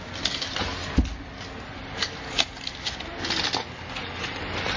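Battery-powered Takara Tomy Plarail toy trains after a derailment: a low mechanical hum of a toy motor and gearing, with plastic clicks and knocks and one sharp thump about a second in.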